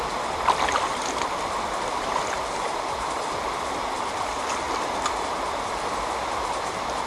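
Shallow river water running steadily over a gravel bed and around weed clumps, with a few faint short ticks about a second in and once more later.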